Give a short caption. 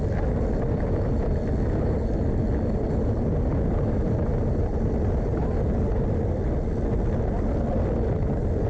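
Mountain bike rolling fast down a rough dirt and gravel trail: a loud, steady rush of tyre and trail noise with the frame rattling, and wind on the microphone.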